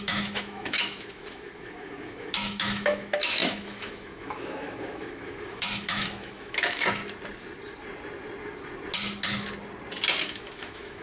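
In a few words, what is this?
ratchet wrench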